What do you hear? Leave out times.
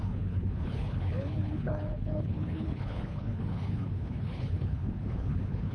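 Wind buffeting the microphone over the rushing wash of a choppy sea, with a steady low rumble.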